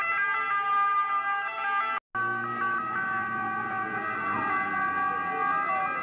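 Several emergency-vehicle sirens sounding at once, overlapping steady tones that switch between high and low notes in the Italian two-tone pattern. The sound cuts out briefly about one and a half seconds in.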